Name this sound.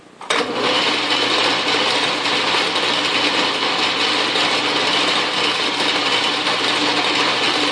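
lathe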